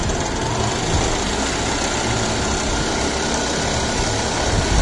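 Juki LZ-2290 single-needle industrial zigzag sewing machine running steadily as it stitches fabric, louder in the first half second. It stops near the end.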